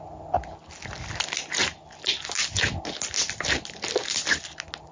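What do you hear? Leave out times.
Hands squishing, pressing and stretching glossy slime.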